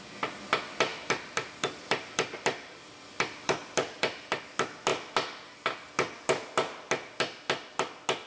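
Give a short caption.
Hammer blows driving a new bearing into a Pöttinger Terra Disk disc harrow hub.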